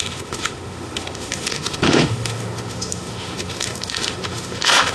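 Foil wrapper of a block of cream cheese crinkling in small scattered crackles as it is peeled open by hand, with one loud thump about two seconds in.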